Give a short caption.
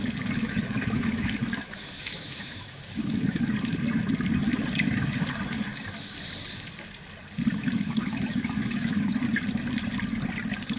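Scuba diver breathing through a regulator underwater. Each breath is a short hiss of inhalation through the demand valve.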